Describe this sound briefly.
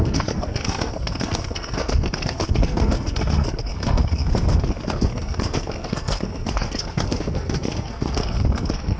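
Hoofbeats of a horse moving fast over grass turf, heard from on its back as a rapid, continuous pounding rhythm.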